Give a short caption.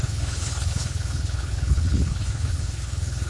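Tractor engine running steadily, driving an HTP sprayer pump, under the hiss of a spray gun misting crops.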